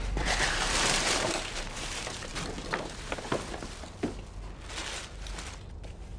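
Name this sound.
tissue paper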